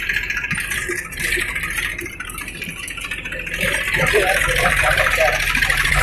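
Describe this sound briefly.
An old farm tractor's engine running while the tractor is driven across a ploughed field, its low rumble swelling and easing in irregular surges.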